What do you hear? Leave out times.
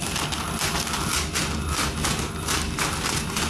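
Battery-powered cat toy running, its wand sweeping under the fabric cover with a crinkling rustle of many quick, irregular clicks.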